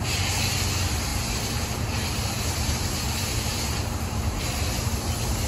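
Steady outdoor background noise: a hiss over a low rumble, with no distinct sounds standing out.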